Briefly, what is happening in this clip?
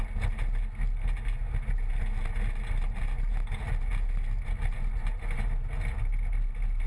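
Road noise of a 1986 Toyota pickup driving a rocky dirt track, heard from a camera mounted low on its side: tyres on gravel over a steady low rumble, with a few knocks from bumps.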